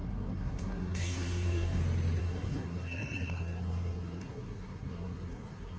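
A bus engine runs close by with a steady low hum, loudest around one to two seconds in. A sudden hiss of air brakes starts about a second in.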